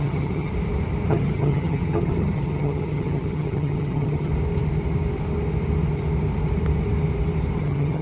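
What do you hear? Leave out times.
Airliner cabin noise over the wing of an Airbus A340-500: a steady low rumble of engines and air systems.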